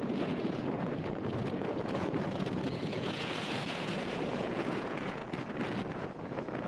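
Wind buffeting the microphone over the sound of a twin-turboprop ATR 72-212A on final approach. A higher hiss from the aircraft swells briefly in the middle.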